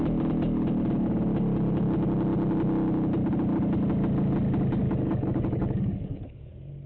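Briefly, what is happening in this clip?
Trail motorcycle engine running loud at steady high revs.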